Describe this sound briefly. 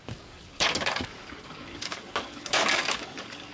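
Irregular knocks, clinks and short scrapes of hands working with utensils and dishes, with some water sounds in between.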